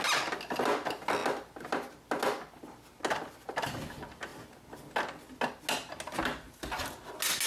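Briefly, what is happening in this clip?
Screwdriver undoing small screws in the plastic front housing of an Epson ET-2720 printer: irregular clicks, scrapes and squeaks of the bit turning in the screw heads and against the plastic case.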